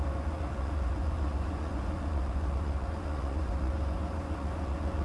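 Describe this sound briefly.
Tugboat's 450-horsepower engines running at a constant speed: a steady, heavy low drone that swells and dips gently, with faint steady whining tones above it.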